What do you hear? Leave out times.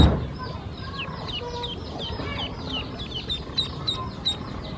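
Ducklings peeping: many short, high peeps that slide down in pitch.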